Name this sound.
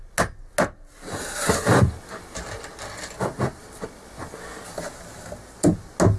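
hammer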